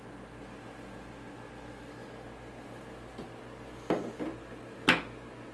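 Light handling knocks from computer parts being moved, a soft one about three and a half seconds in and a sharper knock about four and a half seconds in, over a low steady hum.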